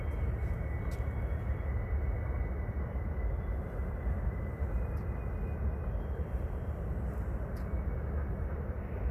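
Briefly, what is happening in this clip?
Outdoor ambience over a large freight rail yard: a steady, deep rumble with a few faint clicks.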